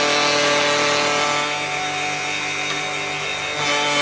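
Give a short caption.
Electric hand planer running steadily while being pushed along a jig, its motor whine and the noise of the cut shifting a few times as the cutter bites into the wood and eases off.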